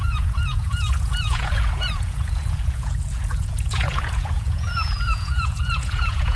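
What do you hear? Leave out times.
Water birds calling in three bouts of rapid, repeated calls, over a steady low rumble of wind and lapping water.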